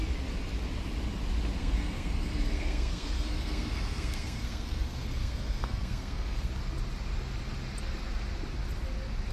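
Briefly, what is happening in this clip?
Street traffic: cars driving past on a wet, slushy road, with a steady rumble and tyre noise.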